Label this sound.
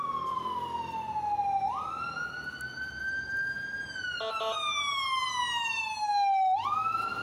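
siren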